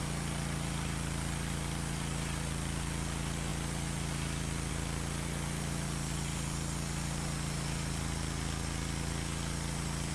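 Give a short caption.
Wood-Mizer LT15 band sawmill running steadily under load, its band blade cutting a slab off a cedar log. The sound is loud and even.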